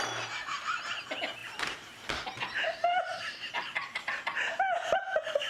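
A woman laughing hard in short repeated bursts, with a toddler's high-pitched squeals and a few sharp claps.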